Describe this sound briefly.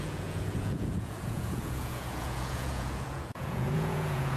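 Road traffic.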